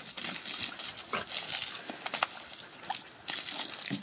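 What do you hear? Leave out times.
Water from a garden hose spraying and pattering onto wet grass, mud and dogs, with small splashes and clicks as the dogs snap at the spray and tread through puddles.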